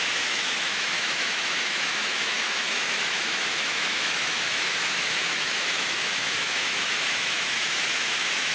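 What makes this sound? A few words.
rain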